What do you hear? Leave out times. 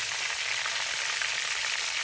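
Boiled pig intestine deep-frying in hot oil in a large pan: a dense, steady sizzle.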